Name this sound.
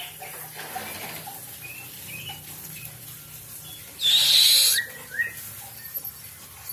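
owl chick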